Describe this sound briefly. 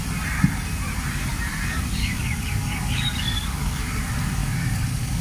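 Outdoor ambience of birds calling over a steady low rumble.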